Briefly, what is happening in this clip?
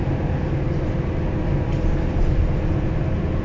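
Mercedes-Benz O530 Citaro Facelift city bus heard from inside on the move: a steady diesel engine drone with road rumble.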